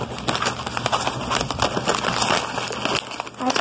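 Plastic snack-cracker bag crinkling as it is handled and crackers are taken out, a run of irregular sharp crackles.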